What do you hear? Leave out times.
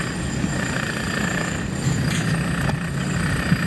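Strong wind buffeting the microphone, a loud low rumble that swells in gusts, with a steady high-pitched whine running underneath.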